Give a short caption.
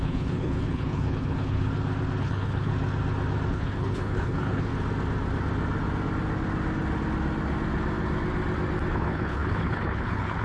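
Semi truck's diesel engine idling steadily.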